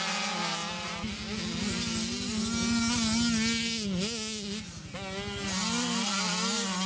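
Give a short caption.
Motocross dirt bike engines revving hard and easing off as the riders accelerate, shift and brake. The engine pitch climbs and drops again and again, with short dips in loudness between passes.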